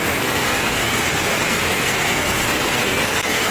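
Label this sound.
rain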